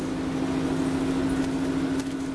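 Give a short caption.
Alexander Dennis Enviro400 double-decker bus on a Trident chassis driving along, heard from the upper deck: a steady engine and drivetrain drone with road rumble.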